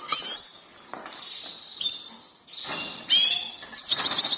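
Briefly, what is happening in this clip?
Grey-headed goldfinch singing: a few short chirps.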